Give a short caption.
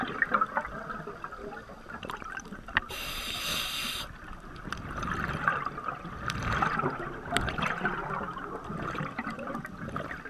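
A scuba diver breathing through a regulator underwater.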